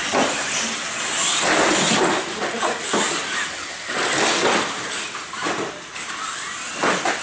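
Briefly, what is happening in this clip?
Radio-controlled monster trucks driving and tumbling on a concrete floor: a steady whine from their motors and gears, broken by repeated knocks and clatters as they land and crash.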